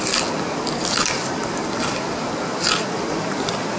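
A person chewing a fresh raw purslane stem, crisp crunches coming about once a second.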